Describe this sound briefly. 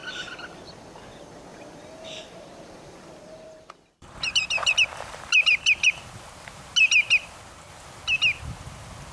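Shorebird calls.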